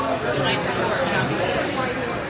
cafe ambience
Recorded with zoom h6 in a cafe